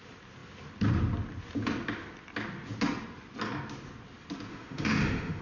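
A run of irregular knocks and thuds, about eight or nine of them, starting about half a second in, with the loudest near the end.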